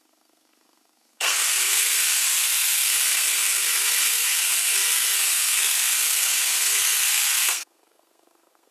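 Table saw cutting through pine held on a crosscut sled: a loud, steady sawing noise that starts abruptly about one and a half seconds in and stops abruptly some six seconds later.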